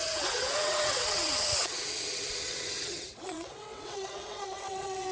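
Huina RC excavator's electric motors whining in a string of short runs as the boom and bucket are worked. Each run rises in pitch as it starts and falls away as it stops, with a longer run from about three seconds in.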